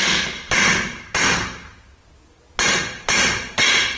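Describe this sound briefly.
Repeated sharp metallic knocks with a short ringing tail, from the chrome five-star base of an upturned office chair being jerked and struck to work it loose from the gas-lift cylinder.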